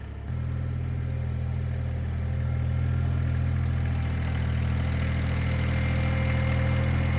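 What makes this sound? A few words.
tractor engine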